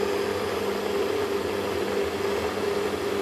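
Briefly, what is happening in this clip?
Small cup blender's motor running steadily, blending soaked purple sea moss into a thick gel.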